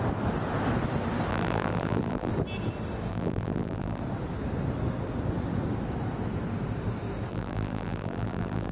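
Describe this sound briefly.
Steady road noise from a car driving through town traffic: a rushing sound of tyres and engine.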